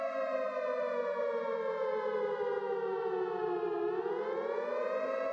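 Civil defense warning siren sounding a chord of steady tones that slides slowly down in pitch for about four seconds, then climbs back up.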